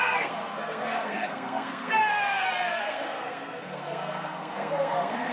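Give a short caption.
Several banger racing cars running flat out together, their engines revving up and down over each other, with the odd bang of cars colliding.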